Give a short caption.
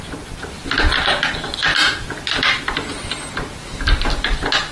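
Hands working an aluminium bar clamp's plastic jaw and a super glue tube, making a series of light clicks and taps.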